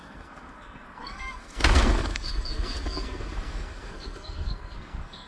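A cat gives a short meow a little over half a second in. It is followed by a sudden loud thump with a low rumble, the loudest sound here, and then a quick run of high bird chirps.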